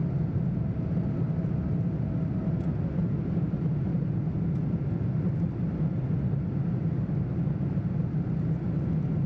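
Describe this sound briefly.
Cabin noise inside a Boeing 777-200ER with Rolls-Royce Trent 895 engines: a steady, loud rush of engine and airflow noise, heaviest in the deep low end, with faint steady tones above it.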